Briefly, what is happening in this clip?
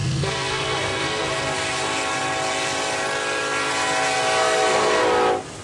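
Union Pacific SD70ACE's Nathan K5LLA five-chime air horn blowing long blasts for a grade crossing: one long blast, a short gap.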